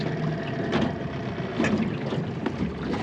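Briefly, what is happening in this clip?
Outboard motor of a small aluminium boat running under way, with wind and water rushing past.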